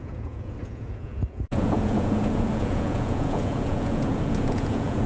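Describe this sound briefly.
Cabin noise of a Hino RK-chassis executive coach cruising on a highway: steady engine drone and road noise.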